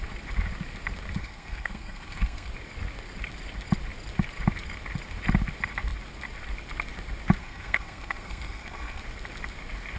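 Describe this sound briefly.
Mountain bike tyres rolling over a gravel road, with irregular small clicks and knocks as the bike jolts over the stones, under a low rumble of wind on the microphone.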